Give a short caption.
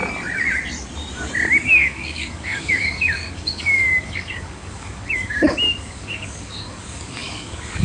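Small birds chirping and twittering in short phrases throughout.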